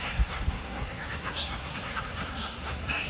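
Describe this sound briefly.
Two dogs, a black Labrador and a brindle bulldog puppy, panting hard while they play-wrestle, with scuffling and a few low thumps.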